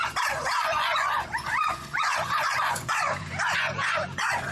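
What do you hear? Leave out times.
A group of small dogs, among them a pug and a black-and-white terrier, barking and yipping at a cat, with many barks overlapping and no break between them.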